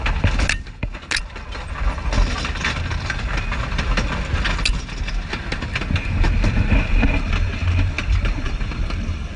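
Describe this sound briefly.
Narrow-gauge railway coach rolling past close by.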